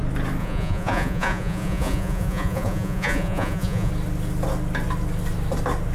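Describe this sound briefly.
Wooden spatula scraping and knocking irregularly against a nonstick wok as minced garlic is stirred and fried in oil over low heat. A steady low hum runs underneath.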